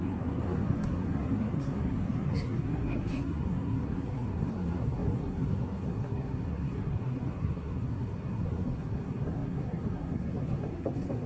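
Komatsu hydraulic excavator's diesel engine running with a steady low rumble.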